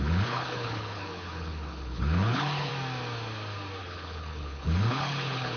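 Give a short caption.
2020 Mitsubishi Outlander Sport's four-cylinder engine heard at its single exhaust outlet.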